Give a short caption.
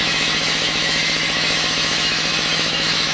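Engine of a circular log saw (serkel kayu) running steadily at an even speed with a rapid pulsing beat, the saw not cutting.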